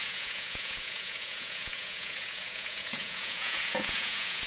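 Sliced onions, green chillies and curry leaves sizzling in hot oil in a large aluminium pot: the tempering for a chicken gravy. A long-handled ladle stirs them, knocking and scraping against the pot a few times in the second half.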